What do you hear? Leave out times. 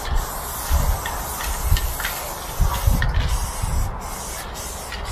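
Aerosol spray paint can hissing as paint is sprayed onto a freight car, with a few brief breaks in the spray, over an uneven low rumble.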